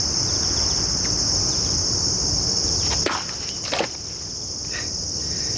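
A heavy Odenwolf machete chopping through a plastic water bottle on a wooden stump: a sharp cut a little over three seconds in, then a second knock about a second later. A steady high insect chorus of crickets runs underneath.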